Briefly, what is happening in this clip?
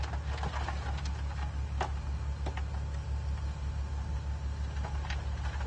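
SHACMAN dump truck's diesel engine running steadily while the hydraulic hoist raises the bed.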